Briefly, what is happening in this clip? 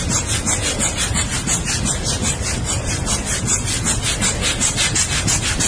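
Giottos Rocket rubber bulb air blower squeezed over and over, a faint run of quick, even hissing puffs of air across wet alcohol ink.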